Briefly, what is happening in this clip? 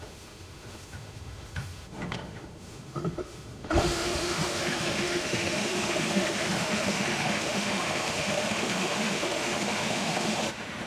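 Water gushing into a cattle water trough.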